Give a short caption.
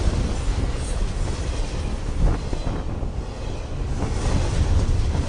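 Norfolk Southern freight train rolling past: a steady heavy rumble of cars and wheels on the rails, with a few sharp knocks from the wheels.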